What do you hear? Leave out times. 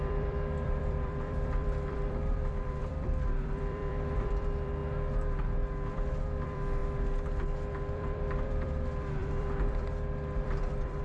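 Hitachi ZX48U mini excavator's diesel engine running steadily while it digs, with a steady whine over the engine drone.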